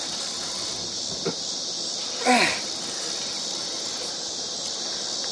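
Steady, high-pitched drone of insects. About two and a half seconds in comes a loud, short squealing call that falls steeply in pitch, with a fainter one a little earlier.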